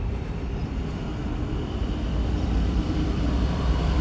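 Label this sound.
train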